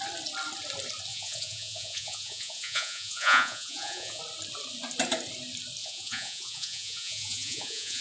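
Chopped onions sizzling in hot oil in a kadai, a steady hiss with a brief louder burst about three and a half seconds in and a few small pops.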